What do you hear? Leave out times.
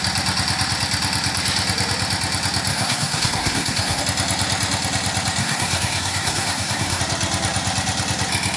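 A small engine idling steadily at an even speed, a fast, regular chugging with no change in pace.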